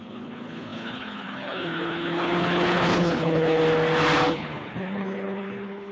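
Mazda RX-8's 1.3-litre Renesis rotary engine with an aftermarket exhaust, driving past at speed. A steady exhaust note grows louder as the car approaches and is loudest with a rush of tyre noise as it goes by, about three and a half to four and a half seconds in. It then drops in pitch and fades as the car moves away.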